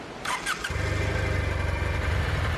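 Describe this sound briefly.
Waterfall pouring in a steady rush.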